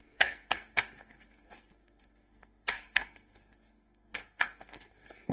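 A deck of tarot cards being shuffled by hand, the cards slapping together in short clusters of sharp snaps with pauses between them.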